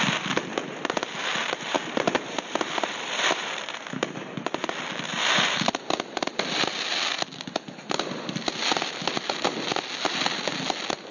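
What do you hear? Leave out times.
Fireworks going off in quick succession: a dense, unbroken run of sharp bangs, pops and crackling from aerial bursts.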